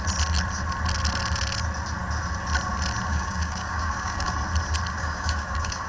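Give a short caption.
A Land Rover driving over a rough, snow-covered dirt track, heard through a camera mounted on the vehicle: a steady low rumble with constant fine crackling and rattling from the ride's vibration.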